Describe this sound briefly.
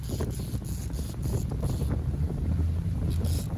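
Boat engine running steadily under a low hum, with wind buffeting the microphone.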